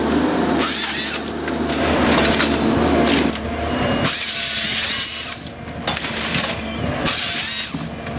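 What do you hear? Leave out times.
Forestry harvester's diesel engine and hydraulics running with a steady drone, while the harvester head's chain saw cuts through spruce stems in about a dozen short loud bursts.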